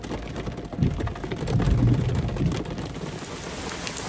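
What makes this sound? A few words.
rain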